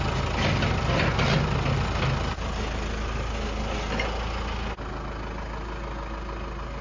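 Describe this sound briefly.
A John Deere tractor engine running steadily as the front-end loader works.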